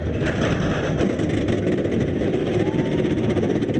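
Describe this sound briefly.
Roller coaster train rolling along its track, heard from a seat on board.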